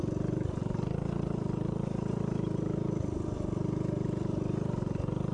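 Governor-deleted, stage 1 Predator 212 single-cylinder four-stroke engine on a Coleman CC100X mini bike, running hard while riding. The revs dip briefly about half a second in and again about three seconds in.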